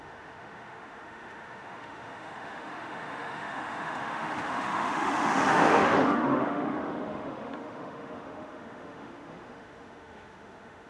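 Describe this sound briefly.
A vehicle passing close by.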